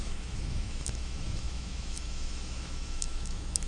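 A few faint computer mouse clicks over near-silent room tone: about five short clicks, spaced a second or so apart at first, then three in quick succession near the end.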